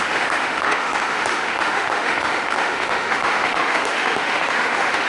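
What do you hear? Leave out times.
Audience applauding, many hands clapping steadily.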